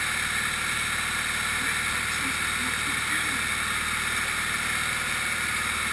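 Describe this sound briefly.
Grob light aircraft's piston engine and propeller at take-off power, heard from inside the cockpit: a steady, loud drone through the take-off roll, lift-off and climb.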